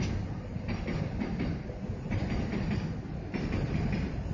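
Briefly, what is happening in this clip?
Heavy diesel engines of mobile cranes running under load, a steady low rumble with a fast rattle over it.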